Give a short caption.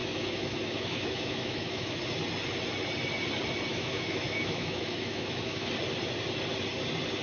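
Factory machinery running steadily: a constant drone with several held tones over an even hiss.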